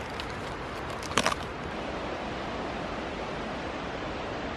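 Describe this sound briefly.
A steady rushing outdoor noise in woodland.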